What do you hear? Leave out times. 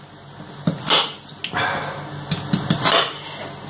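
Kitchen knife coarsely chopping onion on a wooden chopping board.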